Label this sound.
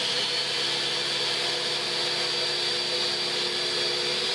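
blender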